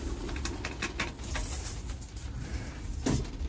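Gritty bonsai soil mix pattering with scattered light ticks as it is tipped from an aluminium colander and shaken through mesh into a plastic bucket. Near the end, a single sharp knock as the metal colander is set down.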